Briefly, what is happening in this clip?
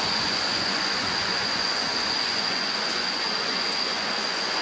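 Freight wagons rolling off the hump of a railway shunting yard, wheels clattering over rail joints and points.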